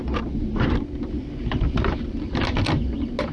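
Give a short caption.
Thin clear plastic packaging crinkling and clicking as the dolls are handled and lifted from their trays.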